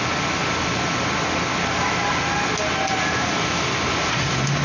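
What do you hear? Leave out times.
Steady background noise with a few faint clicks.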